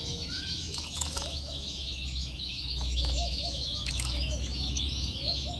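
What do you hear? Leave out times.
Small songbirds twittering and chirping without pause.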